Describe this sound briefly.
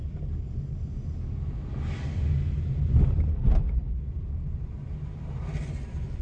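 Steady low rumble of a car's engine and tyres heard from inside the cabin while driving slowly along a town street. Other vehicles pass now and then.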